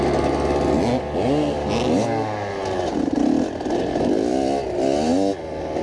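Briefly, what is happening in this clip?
Kawasaki KX100 dirt bike's two-stroke single-cylinder engine under way, revving up and dropping back again and again as the rider works the throttle and shifts gears.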